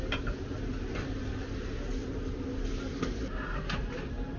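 Steady low rumble of street noise with a few sharp clinks of a metal ladle against the pot and plates.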